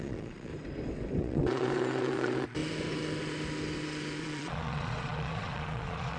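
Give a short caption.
A Ford farm tractor's engine runs steadily while pulling a peanut digger-inverter through the field. The sound jumps abruptly several times as the shots change.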